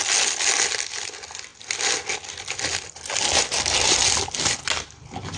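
Gift-wrap paper crinkling as a paper-wrapped toy package is worked open by hand, the crackle dying down about four and a half seconds in.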